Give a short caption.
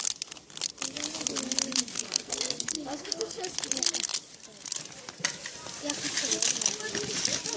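Indistinct voices of people talking, with crinkling and rustling of handling close to the microphone.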